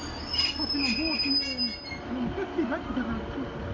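Class 150 diesel train at a platform: a high, steady squeal starts about half a second in and cuts off suddenly about two seconds in, over a low hum.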